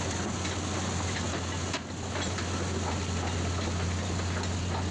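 Caterpillar crawler dozer's diesel engine running steadily with a deep, even hum, and a few light sharp clicks scattered through it.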